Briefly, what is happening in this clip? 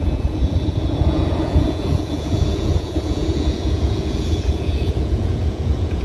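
Twin-engine jet airliner climbing away after takeoff: a distant, steady engine rumble that slowly fades.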